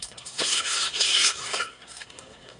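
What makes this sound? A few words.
chopping, water splashing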